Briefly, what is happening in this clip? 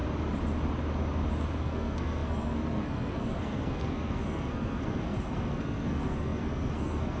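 Steady street ambience: a low, continuous engine-like hum with road traffic noise.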